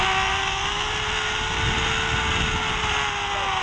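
Zip-line trolley's pulley wheels running along the steel cable with a steady whine, its pitch dropping near the end as the rider slows toward the platform. Wind rumbles on the camera's microphone throughout.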